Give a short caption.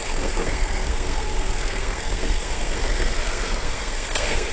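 Outboard engines running under way, with wind and rushing water over a steady low rumble.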